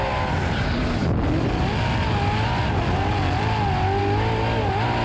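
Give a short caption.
Onboard sound of a USAC sprint car's V8 engine on a dirt oval qualifying run.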